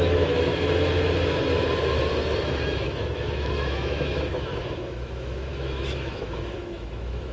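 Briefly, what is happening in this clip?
Shantui crawler bulldozer working: its diesel engine running steadily under load, with the clatter of its steel tracks.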